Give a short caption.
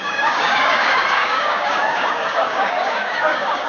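An audience laughing together, many voices at once, loud throughout.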